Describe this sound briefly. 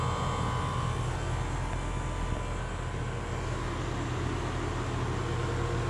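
Lennox Merit Series 2.5-ton central air conditioner condensing unit running steadily: the hum of the compressor under the rush of the condenser fan.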